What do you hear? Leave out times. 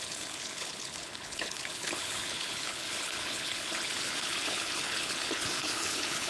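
Tomato-onion masala sizzling in hot oil in a metal pot as marinated raw chicken pieces are dropped in by hand, with a scattering of short knocks and clicks along the way.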